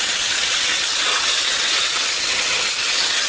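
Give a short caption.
Water spraying from a hose onto soaked clay in a wheelbarrow: a steady hiss.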